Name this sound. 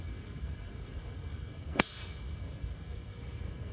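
golf club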